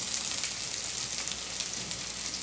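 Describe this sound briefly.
Chopped onions sizzling in hot oil in a steel kadai.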